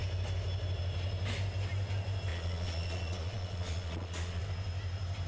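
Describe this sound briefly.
Express passenger train passing close by.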